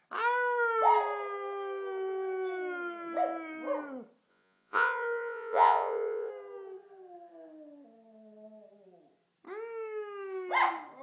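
A man and a small white dog howling together in long, drawn-out howls that slide down in pitch, three rounds in a row, the dog's higher howl joining in partway through each.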